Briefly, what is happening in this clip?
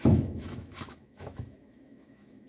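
Foam packing inserts rubbing and scraping against a cardboard box as they are lifted out by hand, with several irregular knocks and bumps.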